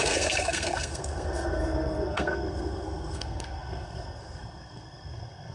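Groundwater running from a bladder pump's discharge tube and splashing onto the sink's grate during a discharge pulse, loudest at first and fading away as the pulse ends. A single sharp click comes a little before halfway.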